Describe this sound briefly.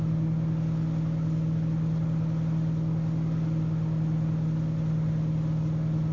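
A wake boat's engine running steadily at wakesurfing speed, a constant low drone over the rush of water.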